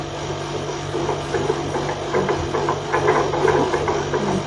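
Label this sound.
electrical hum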